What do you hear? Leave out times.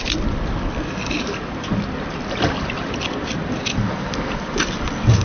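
A knife cutting a section off a whole yellowtail kingfish, with irregular scraping and squishing and scattered sharp clicks throughout, over a low rumble.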